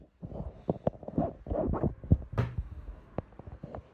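Rustling and knocking of clothing and a hand-held phone being jostled while a card is dug out of a pocket: an irregular string of short clicks and scuffs.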